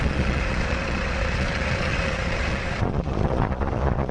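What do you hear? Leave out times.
Engine running steadily with a faint steady whine, heard from a vehicle moving through floodwater.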